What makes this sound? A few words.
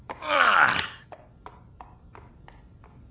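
sigh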